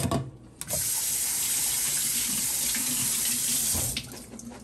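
Kitchen faucet running in a steady stream onto canned beans being rinsed. It starts suddenly just under a second in and is shut off about three seconds later.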